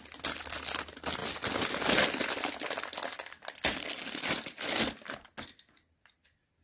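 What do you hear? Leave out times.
Cardboard box being opened and clear plastic packaging crinkling and tearing as parts are unwrapped by hand.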